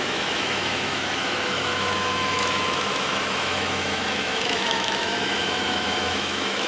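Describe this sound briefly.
Roborock S6 robot vacuum running steadily on a hardwood floor, a constant whir from its suction fan and brushes as it maps the room.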